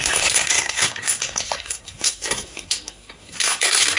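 Thin plastic wrapper crinkling and crackling as it is peeled by hand off a block of paneer: a dense run of crackles at first, then scattered ones, with another flurry near the end.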